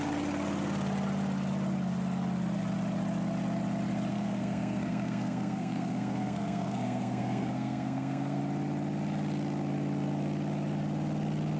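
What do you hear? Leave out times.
Big-tire mud truck's engine running hard at high, steady revs while churning through deep mud, its pitch shifting a couple of times.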